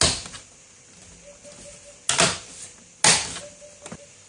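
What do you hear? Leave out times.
Irregular sharp plastic clicks and knocks, about ten loud ones among fainter ones, from a VW Golf VI's car radio and its dashboard trim surround being screwed back and pressed into place.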